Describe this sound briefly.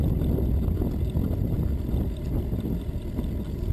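Wind buffeting the microphone of a camera on a moving bicycle: a steady low rumble with no clear tones.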